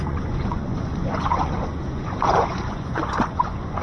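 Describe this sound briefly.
Water splashing and sloshing, with a few sharp knocks, around a small boat moving through nipah palms, over a steady low rumble.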